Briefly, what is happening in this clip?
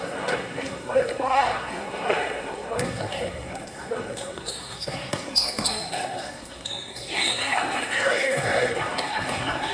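Sounds of a basketball game in a gymnasium: a ball bouncing on the hardwood court amid calling voices of players and spectators, echoing in the large hall.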